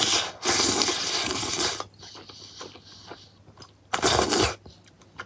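Instant noodles in broth slurped from the bowl with chopsticks: a long, loud slurp of about two seconds, softer chewing sounds, then a second short slurp about four seconds in.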